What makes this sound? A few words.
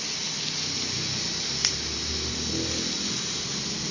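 scissors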